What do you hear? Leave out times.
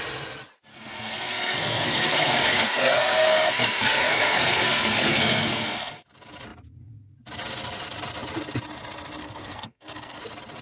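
Handheld rotary tool running steadily with an abrasive bit grinding rust off a steel knife blade.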